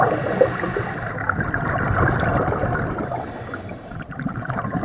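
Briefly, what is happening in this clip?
A scuba diver breathing through a regulator underwater: a short hiss on each inhale.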